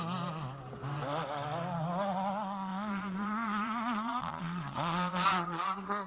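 Off-road race car engine running hard and revving, its pitch wavering up and down with the throttle, then cutting off suddenly near the end.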